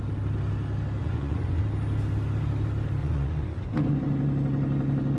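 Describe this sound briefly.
International 9400 truck's diesel engine pulling on the road, heard from inside the cab.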